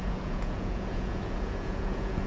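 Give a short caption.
Steady low rumble and hum of indoor background noise, with a few faint clicks.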